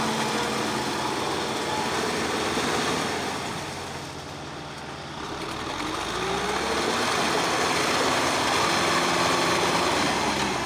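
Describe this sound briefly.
Kubota tractor's diesel engine running under load as it drives a rear rotary tiller through wet paddy mud, growing louder and fading several times as it passes back and forth.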